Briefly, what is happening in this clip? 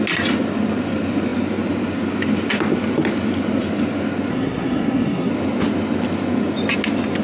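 A handful of short, sharp clicks and taps from precision screwdrivers and Torx bits being handled against a folding knife and its tray, over a steady background hum.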